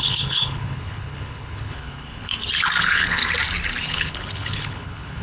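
A few light clinks of a steel spoon against steel cups, then water poured from a steel tumbler into a steel saucepan of milk, starting suddenly and splashing for about three seconds before tapering off.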